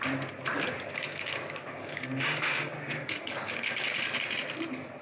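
Plastic spice packet crinkling and crackling as it is squeezed and shaken to empty masala powder out of it, with scattered light clicks and two louder bursts of crinkling, about two and a half and four seconds in.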